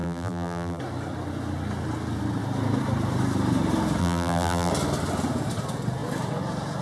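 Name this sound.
vehicle engine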